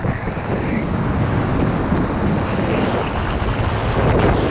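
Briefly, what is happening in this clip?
Rushing wind noise on the microphone of a body-worn camera, skiing downhill at speed, mixed with ski edges scraping over hard-packed, groomed snow through the turns.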